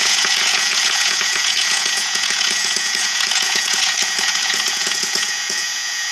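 Electric coin hopper running on mains power and ejecting coins one after another, with a steady motor whir under rapid clicking and clinking as coins shoot out and land on the pile. Near the end the clicking thins out and the motor keeps running steadily.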